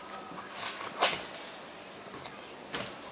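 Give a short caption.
Cardboard packaging panel being handled and lifted off the top of a 3D printer: low rustling with a few brief scrapes and taps.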